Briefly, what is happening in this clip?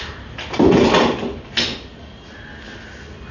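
Household objects being handled and set down on a desk top.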